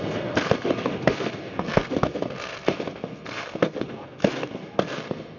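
Aerial fireworks bursting in quick succession: an irregular string of sharp bangs and crackles, several a second.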